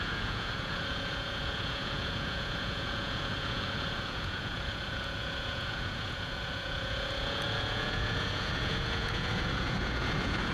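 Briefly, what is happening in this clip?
Kawasaki Ninja 300's parallel-twin engine running under way, buried in wind noise on the microphone and hiss from the wet road.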